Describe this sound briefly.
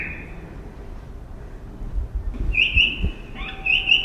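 Recorded birdsong chirps looping.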